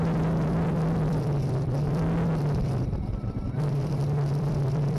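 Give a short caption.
Kawasaki Ninja parallel-twin motorcycle engine at cruising speed under heavy wind noise.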